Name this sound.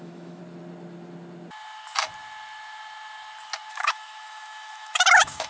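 bar clamp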